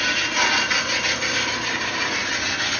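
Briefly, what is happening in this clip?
Ellis horizontal metal-cutting bandsaw running, its fine-tooth blade fed slowly down onto a round steel tube.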